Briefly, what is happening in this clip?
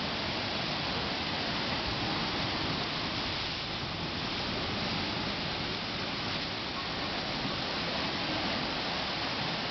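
Sea water surging and churning over the rocks of an ocean-fed sinkhole: a steady rushing wash of foaming surf.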